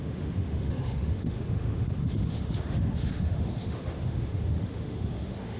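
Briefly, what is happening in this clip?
Outdoor background ambience: small birds chirping now and then over a low, steady rumble.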